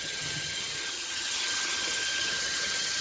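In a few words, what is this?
vacuum cleaner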